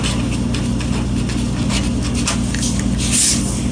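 Felt-tip marker writing on paper: faint short pen strokes, then a longer, louder stroke near the end as a line is drawn to box the answer.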